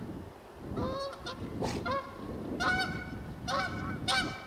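A run of a dozen or so short, honk-like animal calls, each pitched with a rich ringing tone, coming in quick clusters from about a second in.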